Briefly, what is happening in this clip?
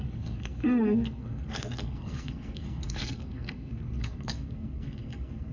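A person eating noodles close to the microphone: slurping and chewing, with many small wet mouth clicks and smacks.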